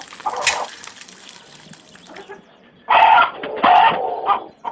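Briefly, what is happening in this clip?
Chickens.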